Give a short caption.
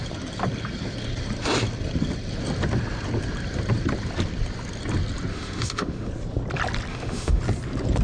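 Wind rumbling on the microphone and water against a kayak's hull.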